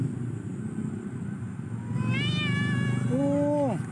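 Black-and-white stray cat meowing twice in the second half: first a high call that rises and falls, then a lower, drawn-out meow that drops off at the end, over a steady low rumble.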